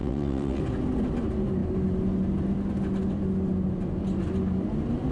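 Scania N230UD double-decker bus's diesel engine working hard, heard from inside the passenger saloon. Its note dips slightly and holds steady, then rises again near the end, with light clicks and rattles over it.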